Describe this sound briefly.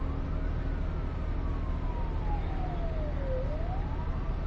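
Fire engine siren heard from inside the cab, wailing in repeated sweeps.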